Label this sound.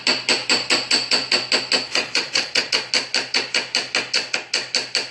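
hammer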